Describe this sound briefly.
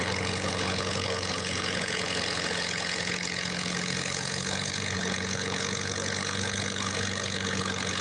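Case farm tractor engine running under load while pulling a weight-transfer sled, a steady drone.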